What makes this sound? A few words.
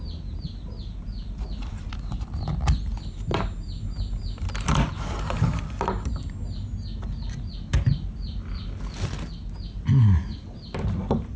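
bird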